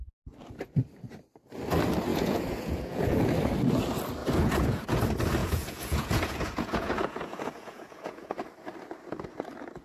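Loaded plastic ice-fishing sled sliding down a snowy slope, its hull scraping over the snow with a rough, crackling noise that starts about one and a half seconds in and fades as the sled slides away.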